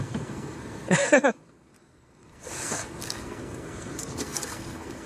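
Rush of river current and wind around a plastic kayak on the move, with scattered small splashes and drips. About a second in, a short loud pitched sound is followed by about a second of much quieter sound before the water noise returns.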